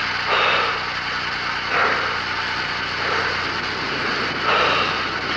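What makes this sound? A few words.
breathing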